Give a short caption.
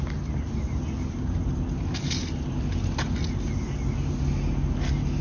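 Aerosol spray-paint can hissing in several short bursts as paint is sprayed onto a wall, over a steady low hum.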